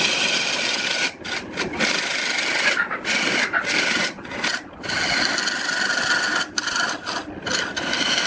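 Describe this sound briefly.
Turning tool cutting into a spinning glued-up wooden blank on a wood lathe: a steady scraping hiss of shavings coming off, broken by many short gaps.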